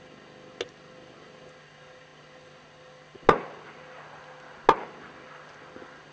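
Two shotgun shots about a second and a half apart, fired at geese flying past, with a short echoing tail after each. A faint click comes about half a second in.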